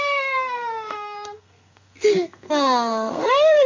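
A girl's high-pitched wordless cries: one long held cry, then a few shorter ones that slide down and then up and down in pitch.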